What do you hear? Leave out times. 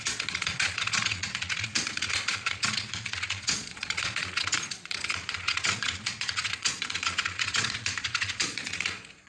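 Fast touch-typing on a ProDot computer keyboard.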